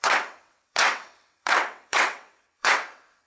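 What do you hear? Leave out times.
About a dozen sharp hand claps in a loose, uneven rhythm, each with a short ringing tail.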